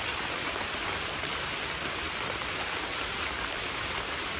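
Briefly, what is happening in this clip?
Steady rain falling on a creek, an even hiss with scattered sharp taps of single drops landing close by.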